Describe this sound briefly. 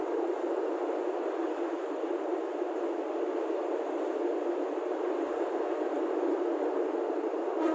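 Steady running noise inside the driver's cab of a KRDI Jenggala diesel multiple unit travelling along the track, wheels on rail and engine together.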